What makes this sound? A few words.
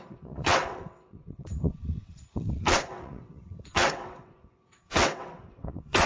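pistol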